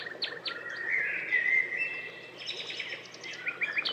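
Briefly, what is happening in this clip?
Songbirds singing: a continuous run of chirps, warbling glides and quick trills with no real break.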